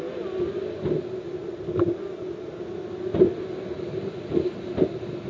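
A car driving, heard from a camera mounted inside it: a steady hum holding one pitch, broken by irregular knocks and thumps, the loudest near the end.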